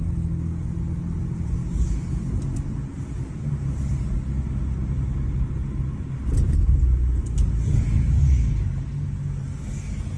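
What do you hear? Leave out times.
Muffler-deleted Honda Accord V6 exhaust droning while driving, growing louder in several surges under throttle.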